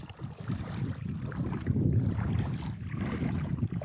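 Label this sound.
wading footsteps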